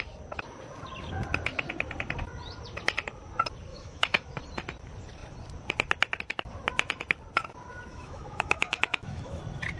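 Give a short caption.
Bricks being set into fresh cement mortar with quick bursts of light taps, a metal hand tool knocking on the bricks several times in a row, with pauses between the bursts.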